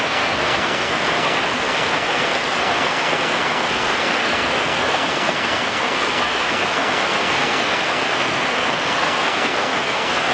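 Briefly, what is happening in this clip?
Heavy rain falling steadily on garden foliage and ground: an even, unbroken hiss that neither builds nor eases.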